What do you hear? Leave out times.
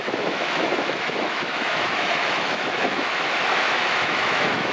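Emirates Airbus A380's four jet engines at taxi power.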